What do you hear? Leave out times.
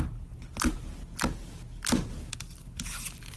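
Fingers squeezing and poking glossy slime in a bowl.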